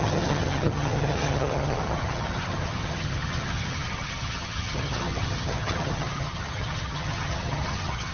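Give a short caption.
Car driving over a muddy, waterlogged dirt road, its tyres splashing and churning through puddles, under wind buffeting the outside-mounted microphone with a steady low rumble.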